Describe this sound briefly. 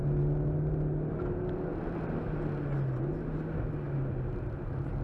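Mitsubishi Lancer Evolution's turbocharged 4G63 four-cylinder engine heard from inside the cabin, its note rising and falling repeatedly as the driver works the throttle.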